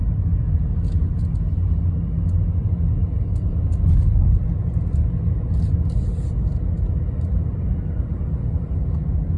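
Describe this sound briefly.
Steady low rumble of a car driving, heard from inside the cabin: engine and tyre noise on the road.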